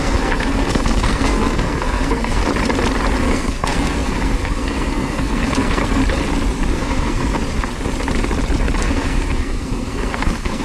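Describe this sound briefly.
On-One Scandal hardtail mountain bike riding down loose dirt singletrack: a continuous rumble and rattle of knobby tyres on gravel and the bike shaking over the rough ground, with wind rushing over the camera's foam cover.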